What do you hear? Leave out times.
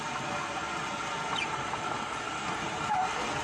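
Battery-electric 7¼ inch gauge ride-on locomotive running along garden track.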